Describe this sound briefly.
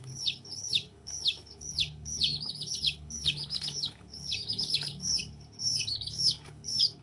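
Baby chicks peeping.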